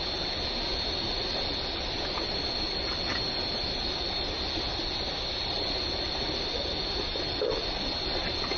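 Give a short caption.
Steady night ambience over a river in tropical forest: a constant high-pitched insect chorus over an even hiss of flowing water.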